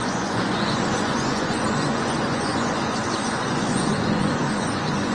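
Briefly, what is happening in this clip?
Many birds chirping continuously in short overlapping calls, over a steady low background rumble.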